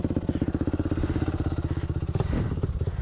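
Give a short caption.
Dirt bike engines.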